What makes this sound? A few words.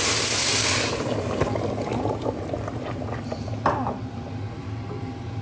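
pouring liquid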